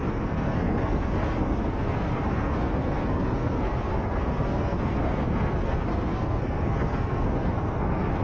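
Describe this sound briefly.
Steady road and wind noise from a car driving on a highway, with wind buffeting the microphone.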